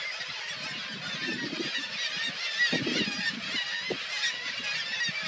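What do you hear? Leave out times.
Black-legged kittiwake colony calling: a dense chorus of many overlapping calls, with irregular low thumps underneath.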